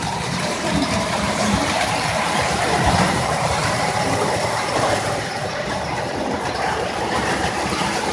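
Marx O-gauge electric toy passenger train running on three-rail tinplate track: the steady mechanical whir of its motor, gears and wheels, with faint clicks here and there.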